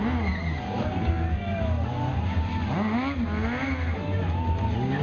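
Sport motorcycle engine revving up and down again and again, its pitch rising and falling in quick swells.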